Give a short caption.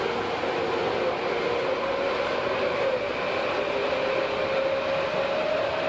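Tokyu 8500 series train from inside the car.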